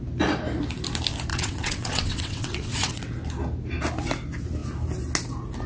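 Crinkling and rustling of a thin plastic card sleeve as a chrome baseball card is handled and slid into it: a run of quick rustles, then a single sharp tick near the end.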